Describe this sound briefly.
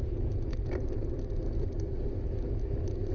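A mountain bike ridden hard over rough ground, heard from on the bike: a steady rolling rumble and drone from the tyres, with frequent small rattles, clicks and knocks from the bike.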